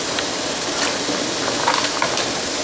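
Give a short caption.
A plastic spoon clicking and tapping against an aluminium steamer pot and its perforated tray while steamed pumpkin pieces are scooped out.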